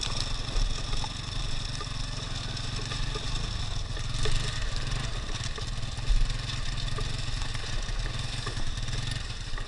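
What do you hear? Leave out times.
Engine of a two-wheel-drive off-road motorcycle running steadily as the bike rides over rough ground, with a low hum and a few brief swells in loudness.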